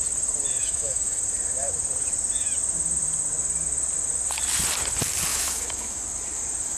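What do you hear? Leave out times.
Insects in summer grass making a steady, unbroken high-pitched drone.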